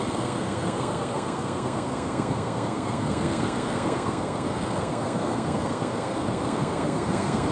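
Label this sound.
surf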